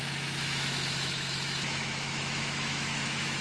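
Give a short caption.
John Deere 5050D tractor's three-cylinder diesel engine running steadily while powering a wheat thresher, with a constant low hum and a broad mechanical whirr over it.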